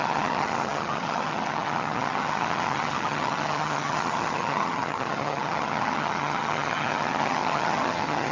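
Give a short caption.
Steady road traffic on a busy city boulevard: a continuous wash of cars and other vehicles driving past.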